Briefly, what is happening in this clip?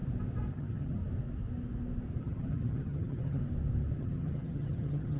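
Street ambience: a steady low rumble of road traffic with a constant engine hum, and faint voices in the background.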